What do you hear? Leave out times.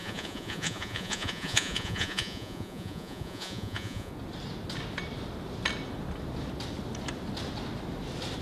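Long-handled ratchet wrench clicking as it runs the outer spindle nut onto a truck steer-axle spindle.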